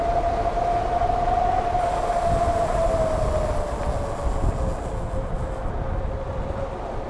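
Yadea Trooper 01 fat-tire e-bike under way: its 750-watt electric motor gives a steady whine that drops a little in pitch about halfway through, over tyre noise and wind rumbling on the microphone.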